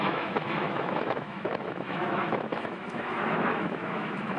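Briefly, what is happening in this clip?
Twin jet engines of a Boeing 757 airliner on final approach: a steady whine of several tones over a rushing roar.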